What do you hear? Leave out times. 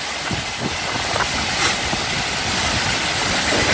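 Strong storm wind.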